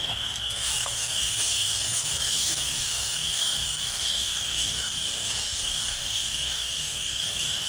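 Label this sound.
frog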